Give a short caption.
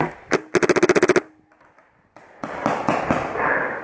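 Paintball markers firing: scattered sharp shots throughout.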